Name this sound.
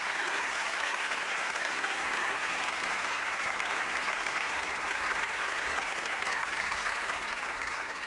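applause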